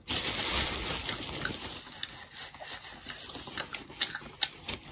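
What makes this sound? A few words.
tissue paper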